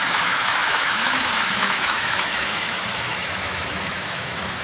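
Model train cars rolling along the track, a steady clatter of wheels on rail that fades a little after a couple of seconds as the train moves away.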